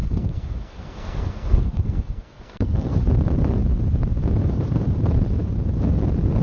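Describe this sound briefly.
Strong wind buffeting the microphone on the deck of a moving harbour tour boat, over the rush of water from the boat's wake.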